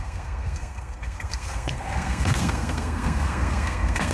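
Low rumble and rustle of wind and handling noise on a handheld phone microphone being carried out of a car, with a few knocks and clicks, the sharpest about halfway through.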